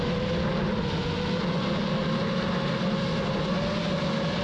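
DJI FPV drone's motors and propellers running steadily, a loud buzzing hum whose pitch sags slightly and climbs back.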